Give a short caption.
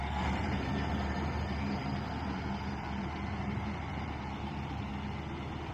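Farm tractor's diesel engine running steadily under load while pulling a mower conditioner through tall hay, a deep drone with the cutter running.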